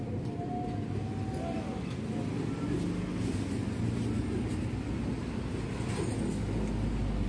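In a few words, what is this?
motor vehicle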